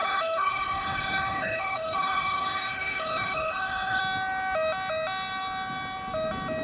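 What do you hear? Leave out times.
Two-tone emergency-vehicle sirens.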